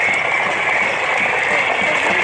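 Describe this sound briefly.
Hard plastic wheels of a train of toy trucks rolling over brick paving, making a steady gritty rattle.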